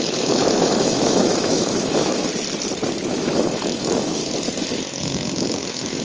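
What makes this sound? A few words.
model airplane engine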